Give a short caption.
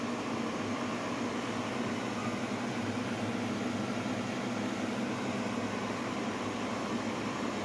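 Ninja countertop blender motor running at a steady speed, blending soaked beans into akara batter.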